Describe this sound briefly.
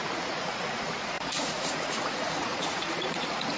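Steady rush of running water from a stream, with a few brief sharp clicks scattered through it.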